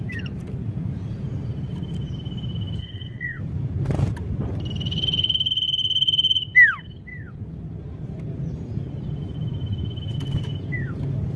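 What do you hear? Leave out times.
A sirtu (cipoh), a common iora, singing.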